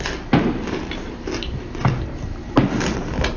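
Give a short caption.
Close-up crunching of chunks of compressed cornstarch being bitten and chewed: irregular dry crunches and snaps, with a few louder, heavier ones.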